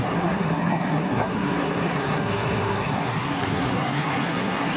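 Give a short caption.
A pack of pure stock race cars circling a short oval, their engines blending into a steady, dense drone that holds at the same level throughout.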